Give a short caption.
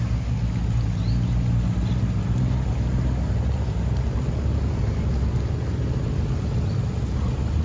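Bumboat engine running with a steady low rumble as the boat moves off close by.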